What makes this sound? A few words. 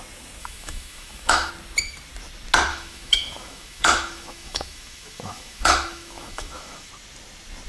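water pump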